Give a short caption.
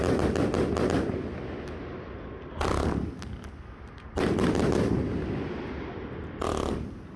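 A 232-shot firework cake firing.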